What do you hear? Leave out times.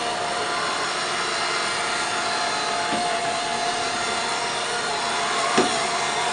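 Home Hero robot vacuum running steadily over carpet, a continuous whirring hum with a steady tone.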